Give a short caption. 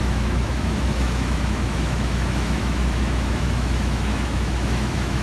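A motorboat's engine running steadily at cruising speed, a constant low drone, under the rushing noise of the churning wake water.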